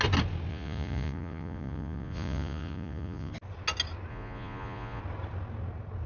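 A wooden spoon stirs rice pilaf in a nonstick pan, knocking and scraping against the pan several times in quick succession just under half a second in, over a steady low hum. Just after three and a half seconds in, a spoon clinks briefly on a ceramic plate.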